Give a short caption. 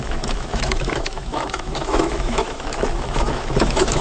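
Wheelchair rolling over rough, bumpy grass and a dirt path, its frame rattling and jolting continually over a low rumble.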